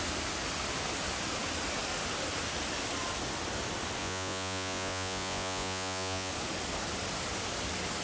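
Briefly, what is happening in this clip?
Waterfall cascade pouring, a steady, even rush of falling water with no change in level.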